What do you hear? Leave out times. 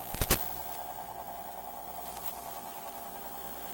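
Interference static from a cheap wireless spy camera's link: a steady hiss with a faint hum, broken by sharp crackling pops.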